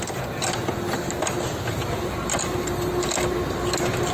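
Scattered sharp metallic clicks and clinks, about six, irregularly spaced, from a socket wrench working on the headlight's 10 mm mounting nuts. A faint steady hum runs underneath.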